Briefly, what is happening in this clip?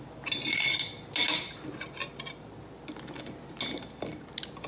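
Close-up eating sounds of yangnyeom fried chicken: crunchy bites and chewing.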